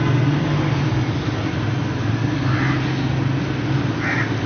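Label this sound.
ambient hum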